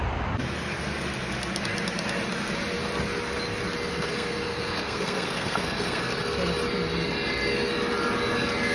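Electric model trains running around a layout, with a steady whir of small motors and wheels on the track and a thin steady hum that appears about three seconds in.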